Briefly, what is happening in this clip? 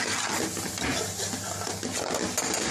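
Curry sauce bubbling in a metal pan over a steady hum and hiss.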